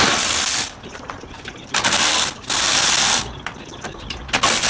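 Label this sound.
ratchet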